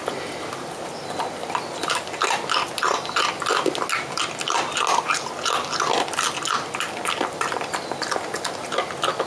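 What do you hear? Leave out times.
Cavalier King Charles spaniel crunching an ice cube in its teeth.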